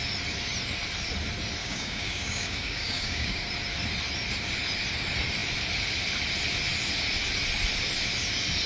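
A large flock of small birds chattering: a faint, steady high-pitched din, with a low rumble underneath.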